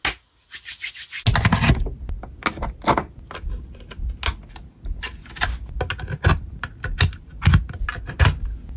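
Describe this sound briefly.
Hands handling an aluminium USB hub and its cables: irregular sharp clicks, knocks and scrapes as USB plugs are pushed into the hub's ports.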